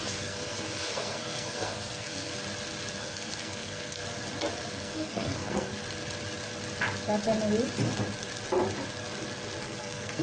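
Raw rice being fried and stirred in hot oil in a nonstick pan: a steady sizzle with the scrape of stirring. A few sharp knocks and clatters come in the second half.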